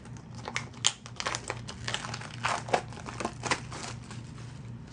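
Plastic shrink wrap being torn and peeled off a Blu-ray case: irregular crinkling and crackling that thins out near the end.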